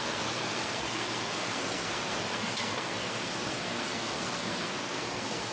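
Steady hiss of aquarium aeration and water flow: air bubbling and water running through the tanks. There is one short click about two and a half seconds in.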